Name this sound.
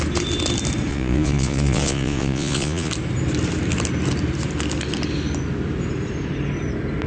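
paper rustling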